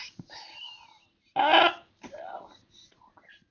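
A man's breathy, mostly unvoiced laughter, with one louder gasp of laughter about one and a half seconds in and smaller puffs of breath after it.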